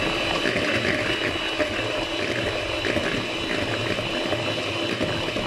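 Electric hand mixer running at high speed, its twin beaters whisking powdered whipped cream mix and cold milk in a bowl: a steady motor whine over the churning of the liquid.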